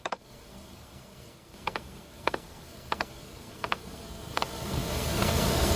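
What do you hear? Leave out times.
Pink-noise test signal playing through the room's loudspeakers, a steady even hiss.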